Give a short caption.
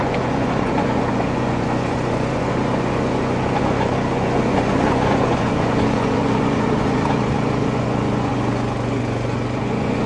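Honda Rancher ATV's single-cylinder four-stroke engine running under way.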